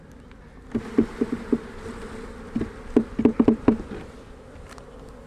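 Honey bees buzzing as a frame of bees is shaken into an open hive box. The wooden frame is jerked down in two quick runs of knocks, about four a little after half a second in and about six around two and a half to three and a half seconds in.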